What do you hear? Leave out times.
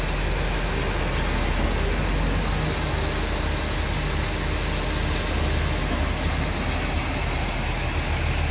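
Hyundai R320LC-9 excavator's Cummins QSC diesel engine idling with a low, even hum.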